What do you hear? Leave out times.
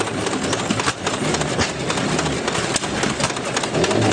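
Small antique stationary gas engine running a red pitcher pump, water gushing from the spout into a galvanized tub in a steady splash.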